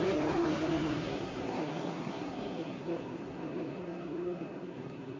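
A vehicle engine droning steadily and growing fainter, as if moving away.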